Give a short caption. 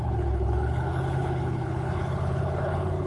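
A race Jeep's LS V8 engine running as the Jeep drives along a sandy trail.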